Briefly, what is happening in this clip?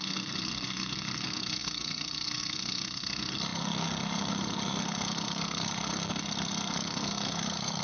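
Portable rice thresher running steadily.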